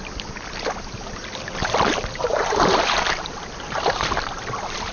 En descendant le Riou, les pieds dans l'eau
Provence-Alpes-Côte dAzur, France métropolitaine, France, 19 July 2020, ~18:00